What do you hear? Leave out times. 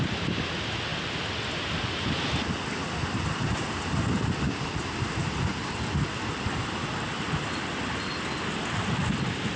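Heavy monsoon rain pouring down steadily onto a street and vegetation, a dense hiss.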